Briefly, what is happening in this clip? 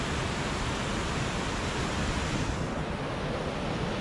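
Bash Bish Falls' final 60-to-80-foot drop: a steady, dense rush of heavy falling water, loud enough to drown out voices.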